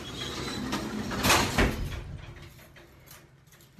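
An old elevator's collapsible metal scissor gate being slid shut, with a loud rattling clank about one and a half seconds in, after which the sound dies away.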